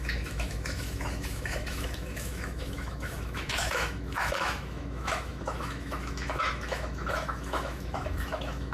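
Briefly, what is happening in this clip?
Pit bull-type dog eating raw meat: wet chewing and tearing with irregular crunches and snaps.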